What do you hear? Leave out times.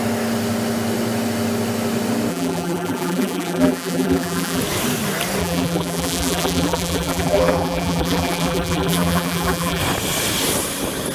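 Road traffic on wet streets: vehicles passing, with the hiss of tyres on wet tarmac and wind buffeting the microphone.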